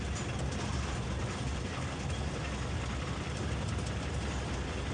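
Heavy engine idling steadily: an even, unbroken low rumble.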